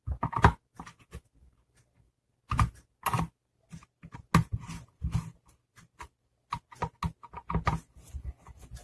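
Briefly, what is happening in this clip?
Screwdriver undoing small screws in a steam iron's plastic housing, with irregular clicks, taps and short scrapes of metal on plastic coming in clusters.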